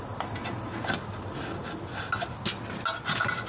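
Irregular light metallic clicks and clinks as a new oxygen sensor is threaded by hand into the exhaust manifold.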